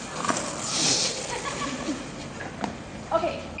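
Several people talking in the background, with a few light knocks. Clearer speech starts near the end.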